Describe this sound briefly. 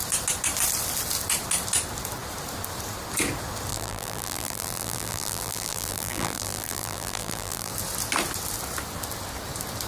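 Plastic toy food and utensils being handled: scattered sharp clicks and taps of plastic pieces.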